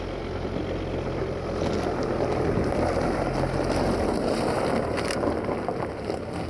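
LDE2100 diesel-electric freight locomotive and its train rolling away, the Sulzer diesel engine's low hum under a steady rumble of wheels on rail. From about one and a half seconds in, a scatter of sharp clicks and crackles sits over it.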